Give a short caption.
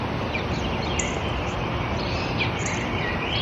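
Small birds chirping, a steady scatter of short calls over a faint outdoor background hiss.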